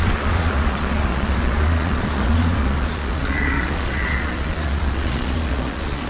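Birds calling in the background: a short high call repeats about every two seconds, and two louder calls come about three and a half seconds in, over a steady low hum.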